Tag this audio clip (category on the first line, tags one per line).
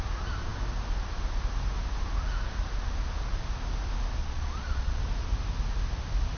Soundscapes > Nature
soundscape
natural-soundscape
raspberry-pi
field-recording
meadow
nature
alice-holt-forest
phenological-recording